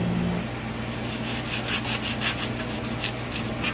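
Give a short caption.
Chef's knife slicing through a kimbap roll on a wooden cutting board.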